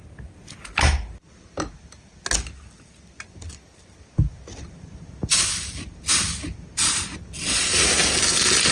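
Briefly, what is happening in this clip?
Slime being squeezed and stretched by hand, giving sticky pops and clicks.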